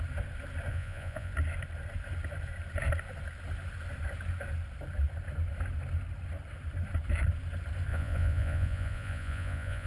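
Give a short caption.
Water rushing and slapping along the hull of a small plywood sailboat moving fast through chop, with wind buffeting the boat-mounted microphone as a steady low rumble. A few louder splashes come through.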